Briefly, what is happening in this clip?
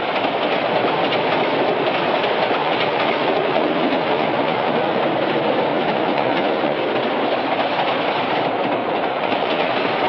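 Moving train on the rails, heard in two spliced recordings.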